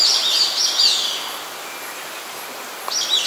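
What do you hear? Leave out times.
A songbird singing two runs of quick, high, arching notes.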